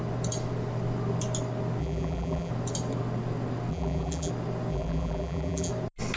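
Computer mouse-button clicks, about four faint ones spaced a second or so apart, each a quick double tick, over a low steady hum. Near the end comes a run of quicker, louder taps of keyboard keys.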